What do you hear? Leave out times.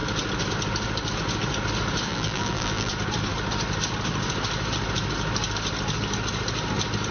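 Fiat 880DTH tractor's diesel engine running steadily while it drives a Gallignani 146 Special baler baling hay.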